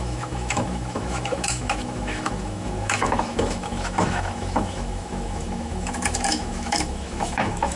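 Plastic intake manifold being worked loose and lifted off a Hyundai Elantra engine: irregular clicks and knocks of plastic against metal and hoses, the sharpest about one and a half seconds in and near the end.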